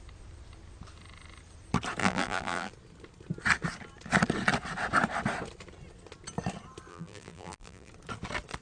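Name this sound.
handling noise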